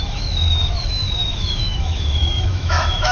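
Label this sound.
rooster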